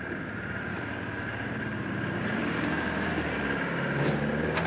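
A Land Rover's engine running as it drives slowly over a dirt off-road course, with a steady high whine throughout. The engine note comes through stronger in the last second or so, and a sharp click sounds near the end.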